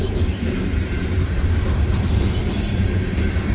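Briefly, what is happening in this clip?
Freight train cars rolling past close by: a steady, loud rumble of steel wheels on the rails.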